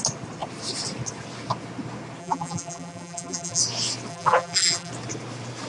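A few faint, sharp clicks at a computer, one shortly after the start and a pair near the end, over a low steady hum.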